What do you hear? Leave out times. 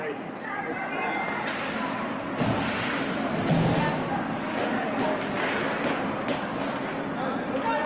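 Ice hockey game in a rink: voices of spectators and players shouting and chattering, with scattered sharp thuds of sticks and puck striking the ice and boards.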